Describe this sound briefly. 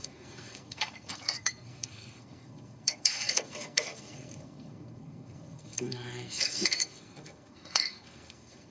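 A steel wrench clinking and scraping against a rusty rear brake caliper as it works a small 10 mm fitting. The sound comes as irregular sharp metal clinks and short scrapes in a few clusters, with quieter stretches of handling between them.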